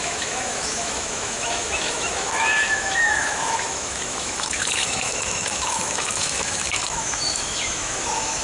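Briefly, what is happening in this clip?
Outdoor ambience: birds calling now and then over a steady high insect drone.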